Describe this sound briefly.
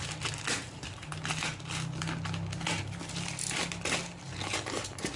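Plastic courier mailer bag crinkling and tearing as it is cut and pulled open by hand, with many sharp crackles and rustles throughout.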